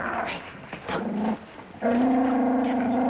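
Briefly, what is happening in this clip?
A dog growling and snarling.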